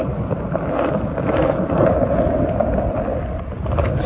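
Skateboard wheels rolling over a concrete sidewalk: a steady rumble with a few sharp clicks.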